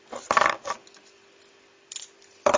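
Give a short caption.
Small metal tools and parts clinking and rattling on a workbench as they are handled: scattered light clicks.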